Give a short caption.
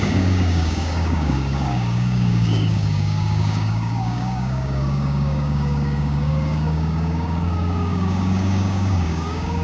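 Off-road 4x4's engine revving and held under load.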